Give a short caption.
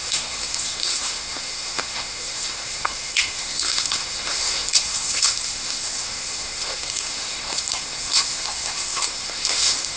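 Close-up chewing and mouth sounds of a person eating by hand: faint wet smacks and clicks at an irregular pace.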